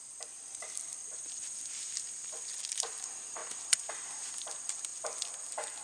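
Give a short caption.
Wet mud being patted, pressed and smoothed by hand onto a bamboo dome frame.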